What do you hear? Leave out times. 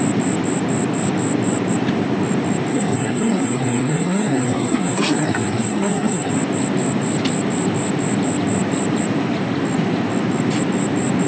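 Steady rush of river water flowing past rocks, an even, unbroken noise, with a high, fast-pulsing trill above it and a few sharp clicks.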